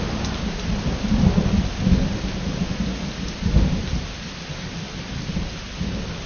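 Breaking ocean surf and whitewater washing around a kayak, heard as an uneven low rumble. It is loudest at first and settles lower from about four and a half seconds in.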